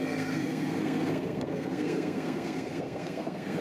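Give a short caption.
Narrow-gauge railway locomotive running along the track as it draws near and passes, a steady low engine drone with wind on the microphone.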